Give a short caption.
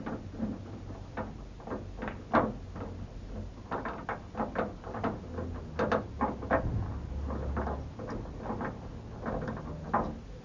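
Screwdriver working the screws out of a Mercedes-Benz 608 truck's door-pillar striker.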